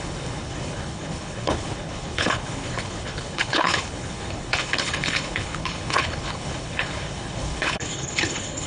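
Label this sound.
digging tool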